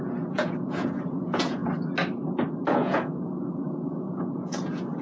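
Several short, light clicks and knocks of kitchen items being handled and set down, irregularly spaced, over a steady low hum.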